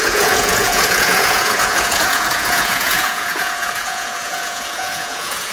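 Two battery-powered Tomy Plarail toy trains running on plastic track: a steady small-motor whir with a thin, even whine, getting slowly quieter as they run on.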